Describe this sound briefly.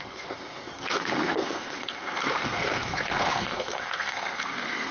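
A boat being launched into the water.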